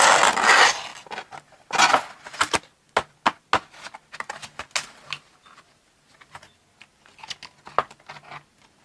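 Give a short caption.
AirPods box and packaging being handled: scattered sharp clicks and taps.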